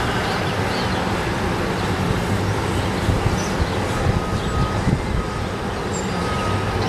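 Steady low rumble of engine and traffic noise, with faint high chirps scattered through it and a short faint beep repeating about once a second in the second half.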